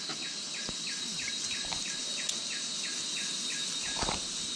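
Wild insect chorus: a steady high-pitched drone, with a short falling chirp repeated about three times a second. A single sharp click sounds about halfway through, and a soft knock comes near the end.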